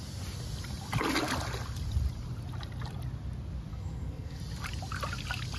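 Pool water splashing and trickling as a hand dips and scoops at the pool's edge: one louder splash about one and a half seconds in, then small splashes and drips near the end.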